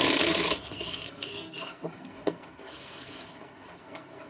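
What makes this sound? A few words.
sewing machine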